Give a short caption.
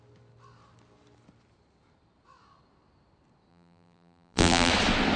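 A crow caws faintly a couple of times.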